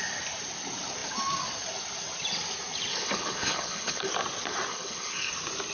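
Steady, high-pitched drone of insects. A single short bird call sounds near the start, and a few sharp clicks come in the second half.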